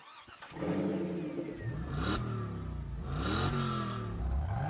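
Vehicle engine revving up and down, with two short hissing bursts about two seconds and three and a half seconds in.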